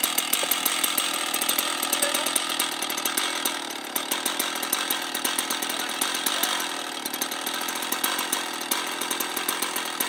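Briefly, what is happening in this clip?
Stihl 880 chainsaw's large two-stroke engine idling steadily.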